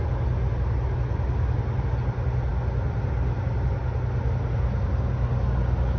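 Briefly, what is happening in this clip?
A motor vehicle's engine running steadily with a low hum.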